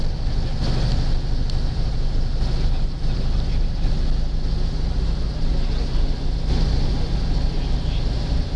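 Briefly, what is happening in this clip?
The diesel engine of a vintage Jelcz 'ogórek' bus running steadily as the bus drives along, heard from inside the passenger cabin as a continuous low rumble. Passengers' voices mix in.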